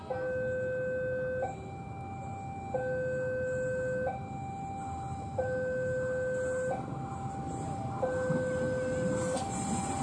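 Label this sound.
level crossing alarm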